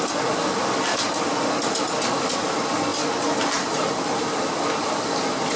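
Single-cylinder steam engine running steadily, a continuous mechanical clatter of its moving parts with irregular sharp metallic clicks.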